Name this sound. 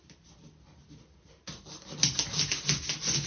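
plastic scraper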